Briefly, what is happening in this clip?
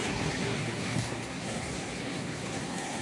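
Steady background rumble and hiss like nearby traffic passing a street-side stall, with a few faint clicks.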